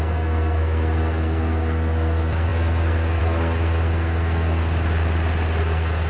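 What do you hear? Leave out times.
Steady drone of a Cessna 172N's four-cylinder Lycoming engine and propeller in cruise flight, heard from inside the cockpit as a low hum over a wash of air noise.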